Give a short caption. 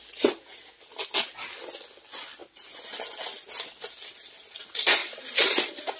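Crinkled gold metallic foil gift wrap crinkling and tearing as it is pulled off a cardboard box, an irregular crackle with a few louder, sharp rips.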